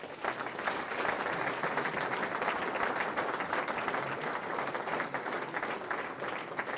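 Audience applauding: dense, steady clapping from a crowd that starts at once.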